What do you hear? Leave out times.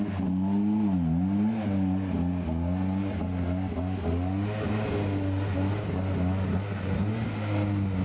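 Ford Escort RS Cosworth race car's turbocharged Cosworth YB four-cylinder engine revving up and easing off again and again as the car is driven, its note rising and falling. It is running after a misfire fix.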